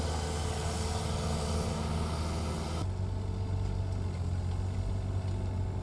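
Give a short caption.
Diesel engines of compact construction equipment running. First a Bobcat T750 compact track loader's engine drones and revs up briefly as it works its bucket.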